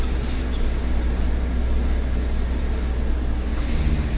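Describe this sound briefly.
Old bus's diesel engine running steadily under load, with a deep low drone and an engine note that slowly rises and falls with the revs.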